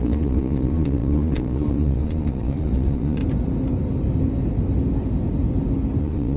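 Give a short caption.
Steady low rumble of jet engines and rushing air inside an airliner cabin during the descent to land.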